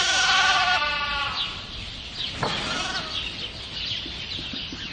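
Sheep bleating: one long, wavering bleat over the first second or so, then a shorter, fainter bleat about three seconds in.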